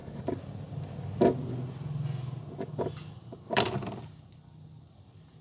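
Die-cast toy car rolled by hand across a board, its wheels giving a low rumble with a few clicks, then a short splash as it drops into a shallow tray of water about three and a half seconds in.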